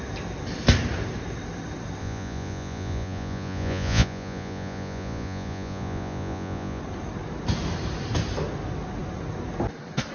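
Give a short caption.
Steady assembly-line machinery noise in a factory hall, with a few sharp clanks through it.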